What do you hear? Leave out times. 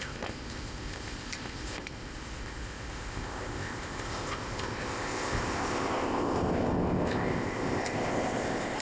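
A car driving past on a nearby road.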